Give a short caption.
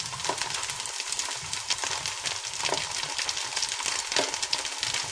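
Butter sizzling as it melts in a hot frying pan: a steady hiss dotted with many small crackling pops.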